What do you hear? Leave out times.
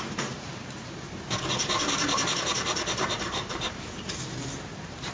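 Felt-tip marker rubbing and scratching on paper as a black area is filled in with back-and-forth strokes.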